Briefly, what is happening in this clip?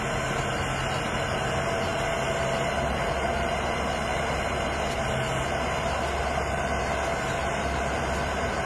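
Diesel engine of a wheeled sugarcane grab excavator running steadily while it works, a constant low hum with no pauses.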